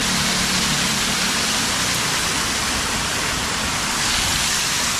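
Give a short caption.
Water pouring down an artificial rock waterfall and spilling over the rims of stepped fountain pools.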